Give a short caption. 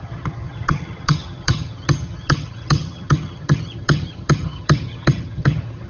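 Hammer striking the top of a wooden stake, driving it into the ground: a few quick blows, a pause.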